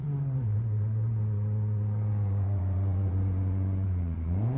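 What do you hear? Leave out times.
Honda D17 1.7-litre four-cylinder engine of a 2000 Civic, heard from inside the cabin through a header feeding 2.5-inch stainless piping straight into an HKS-style muffler.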